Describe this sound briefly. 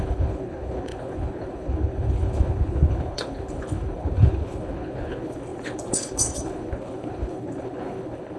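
Close-up eating sounds.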